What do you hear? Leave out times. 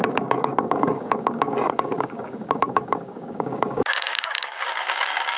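Hand-pulled metal cable car being hauled along its cable: sharp clicks and clanks from the car and its pulleys over a steady low noise.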